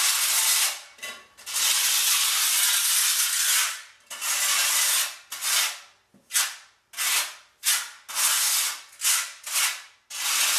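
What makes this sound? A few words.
trowel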